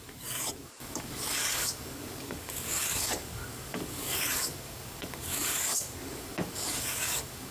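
Detroit straight razor being stropped on a hanging strop: five hissing swishes as the blade is drawn along it, with a light click between strokes.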